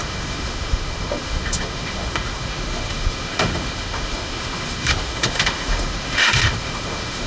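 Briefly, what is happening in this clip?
Scattered clicks and knocks from a landing net and a catfish being handled on a boat deck.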